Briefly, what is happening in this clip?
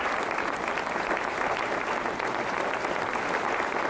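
Audience applauding, steady and sustained.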